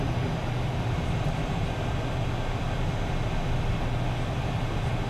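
Steady cockpit noise of an Embraer Phenom 100 rolling slowly on the ground: its twin turbofan engines and airflow make an even low hum and hiss, heard from inside the cockpit.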